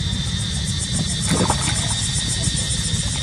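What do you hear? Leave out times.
Insects chirring steadily in a high, fast-pulsing chorus, over a faint low rumble.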